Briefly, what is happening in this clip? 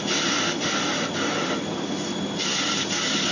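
CNC lathe grooving an aluminium bar: the spindle runs with a steady low hum while the grooving tool cuts in repeated passes.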